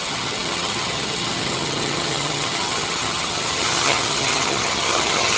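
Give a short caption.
A Toyota Hilux 4x4 pickup's engine running as it wades through a deep muddy pool, with water sloshing and splashing around the wheels.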